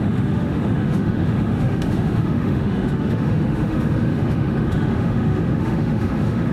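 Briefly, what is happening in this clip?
Steady low rumble of engine and airflow noise in the passenger cabin of an Airbus A320-214 airliner, with faint scattered ticks.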